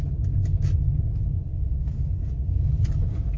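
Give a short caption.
Steady low rumble of a car driving slowly along a paved street, heard from inside the cabin.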